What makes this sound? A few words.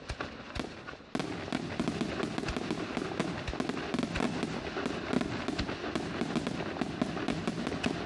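fireworks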